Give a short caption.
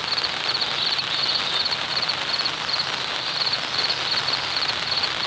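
Steady outdoor field ambience: an even hiss with a high, evenly pulsing trill running throughout.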